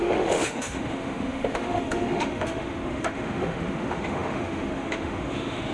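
Scattered clinks and knocks of steel dishes and utensils, the sharpest about half a second in, over a steady kitchen hum.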